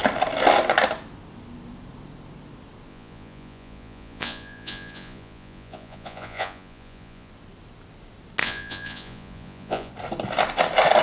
Sound effects > Objects / House appliances
Nail falling on the floor Recorded with zoom H2n, edited with RX
foley, nail